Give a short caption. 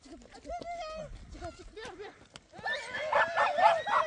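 Several people shouting and screaming in a scuffle.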